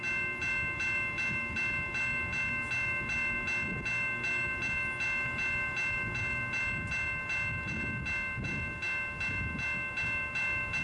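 A bell ringing rapidly and evenly, about three strokes a second, over the low rumble of the Amtrak Wolverine's diesel locomotives idling at the platform.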